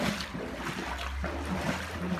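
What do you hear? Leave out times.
Footsteps splashing through shallow ditch water, with water trickling.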